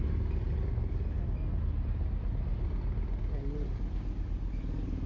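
Engine of a small vehicle running steadily as it rides, a continuous low rumble mixed with road noise.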